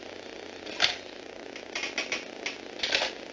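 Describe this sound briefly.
Motorised Lego Technic walking robot clattering as it walks.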